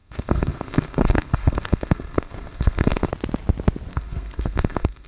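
Phonograph stylus on a 1958 Columbia stereo LP at the start of a track with no lead-in groove: a run of irregular crackles and pops that stops about five seconds in, leaving a steady low rumble and hiss.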